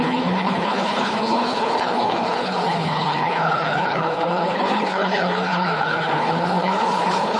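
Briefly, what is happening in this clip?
Drift cars sliding with their engines revving hard, the engine note rising and falling over and over as the throttle is worked, with tyres skidding and squealing throughout.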